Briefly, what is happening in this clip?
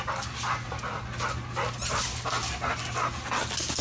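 A dog panting hard in quick, rapid breaths during play, with scuffling and knocking as it tugs on a ball-on-a-rope toy over a concrete floor.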